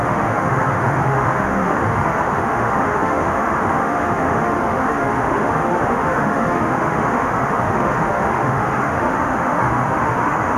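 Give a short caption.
Steady roar of road traffic.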